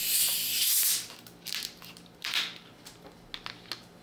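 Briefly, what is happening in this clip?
A plastic 2-litre Coca-Cola bottle twisted open.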